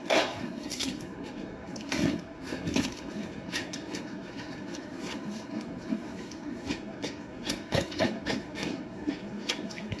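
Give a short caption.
Scales being scraped off whole tullibees (cisco) in a stainless steel sink: a long run of short, irregular scraping strokes with a few sharper clicks.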